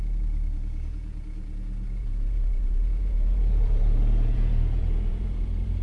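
Farm tractor towing a trailer drives close past a parked car, its diesel engine rumbling as heard from inside the car's cabin. It grows louder, peaks a little past three and a half seconds in, then eases off slightly.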